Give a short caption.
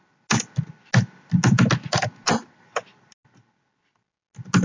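Computer keyboard keys being typed in short, irregular runs of sharp clicks.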